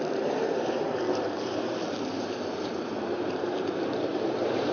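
A field of hobby stock race cars running together through a turn on a dirt oval, their engines making a steady loud sound at racing speed.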